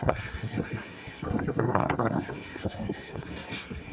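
Running noise of a moving Indian Railways train heard from on board: wheels rumbling and clattering on the rails, with wind on the microphone, loudest about one and a half seconds in.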